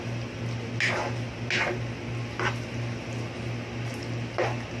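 A plastic spoon stirring thick creamy carbonara pasta in a pan: several short, sharp clicks at uneven intervals where the spoon knocks the pan and moves through the sauce. A steady low hum sits underneath.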